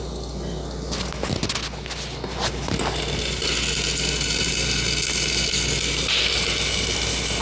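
Omelette sizzling steadily in a pan covered with a glass lid. A few sharp knocks fall in the first half.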